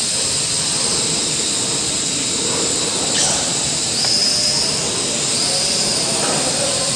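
Small RC quadcopter's motors and propellers whirring steadily with a hissy whine that shifts in pitch as it manoeuvres, with a brief sharp tick about three and a half seconds in.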